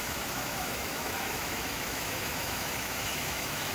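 Steady low rumble and hiss of an indoor parking garage, with no single sound standing out.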